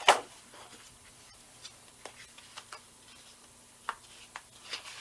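Sheets of 12-by-12 scrapbook paper being handled and turned over on a cutting mat: one sharp paper rustle just after the start, then scattered light taps and soft rustles as the sheets are shuffled.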